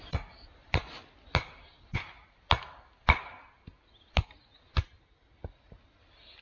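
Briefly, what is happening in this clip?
Batoning: a wooden baton knocks the spine of a knife blade down through a birch log standing on a chopping stump.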